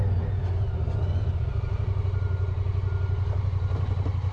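2022 Honda Pioneer 1000-5 side-by-side's 999 cc parallel-twin engine running steadily at low revs as the machine creeps slowly across the lot.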